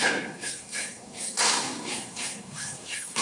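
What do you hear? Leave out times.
Metal spatula scraping and clanking against an aluminium wok in quick, irregular stirring strokes.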